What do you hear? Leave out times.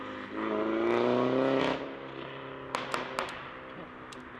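Mini Cooper S F56's turbocharged four-cylinder through a decat Fi straight-pipe exhaust, accelerating with its pitch rising several times.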